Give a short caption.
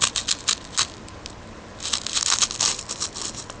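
Crunching of an Umaibo puffed corn stick being bitten and chewed, picked up close to the mouth.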